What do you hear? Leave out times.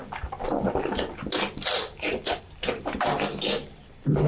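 Close-miked wet slurping and chewing of a sauce-coated boiled seafood tentacle, a dense run of squelches and sharp mouth smacks.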